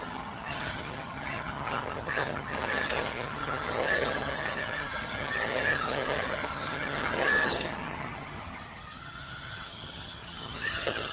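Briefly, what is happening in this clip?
Tamiya MB-01 1/10 electric radio-controlled Fiat Abarth touring car being driven: its electric motor whines and rises and falls with the throttle over tyre noise.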